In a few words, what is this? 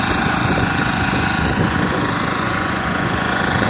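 power tiller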